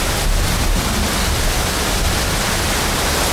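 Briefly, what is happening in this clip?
Thunderstorm.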